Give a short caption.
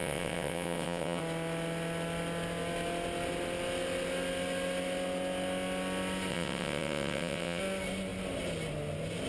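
Porsche 924 race car's four-cylinder engine heard from inside the cabin, pulling hard with its pitch climbing slowly.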